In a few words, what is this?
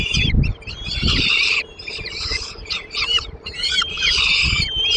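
peregrine falcon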